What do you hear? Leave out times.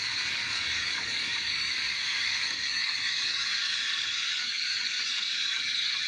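Water spraying under pressure.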